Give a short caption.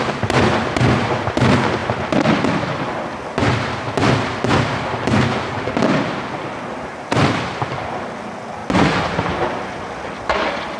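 Aerial firework shells bursting with loud bangs, each trailing off.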